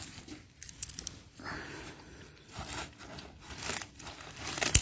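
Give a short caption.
Scissors snipping through fleshy begonia stems, with leaves and stems rustling and crackling as they are handled.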